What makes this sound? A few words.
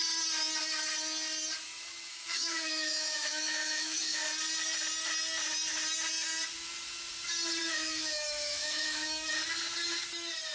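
rotary tool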